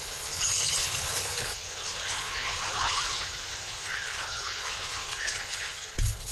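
Tropical forest ambience: a steady hiss with faint animal calls. A sudden low thump near the end.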